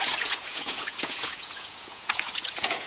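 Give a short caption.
A puppy splashing and pawing in shallow water in a plastic kiddy pool: dense splashes and drips.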